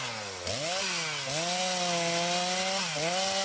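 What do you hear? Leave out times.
Stihl MS 660 two-stroke chainsaw running at full throttle while cutting into a standing tree's trunk. The engine pitch holds high and repeatedly sags and recovers as the chain bogs under load.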